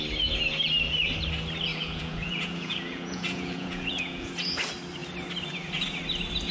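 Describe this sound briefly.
Songbirds chirping and singing.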